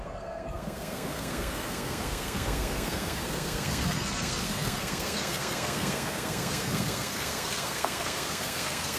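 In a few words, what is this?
rain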